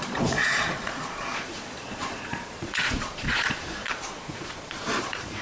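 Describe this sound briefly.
A 4x4 Rubik's Cube being turned by hand: its plastic layers click and clack in quick, irregular runs of short strokes.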